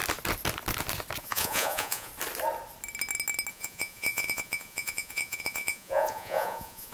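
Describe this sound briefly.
Close-miked ASMR handling sounds: a crisp packet crinkling and crunching.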